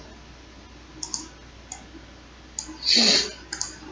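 A few soft, scattered computer mouse clicks as segments are marked in imaging software on a computer. One louder, brief noise comes about three seconds in.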